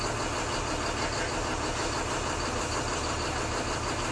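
A vehicle engine idling, its low rumble under the steady rushing noise of heavy rain.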